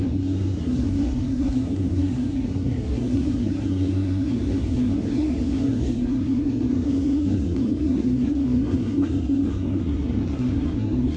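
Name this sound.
engine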